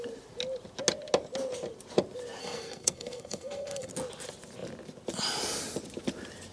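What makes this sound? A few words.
door trim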